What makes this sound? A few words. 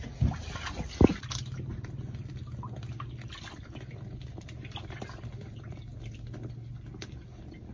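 pouring water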